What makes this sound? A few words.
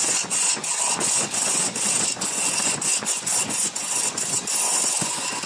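wood lathe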